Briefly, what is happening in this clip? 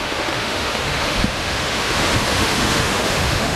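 Storm-driven surf ahead of a hurricane.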